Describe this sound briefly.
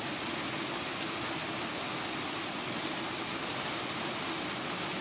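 Steady, unchanging rushing noise with no breaks or distinct events.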